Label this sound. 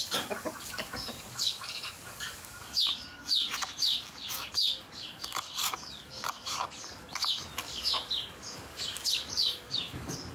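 bird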